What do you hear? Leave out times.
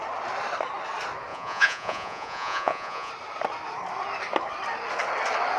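A flock of caged young laying hens clucking.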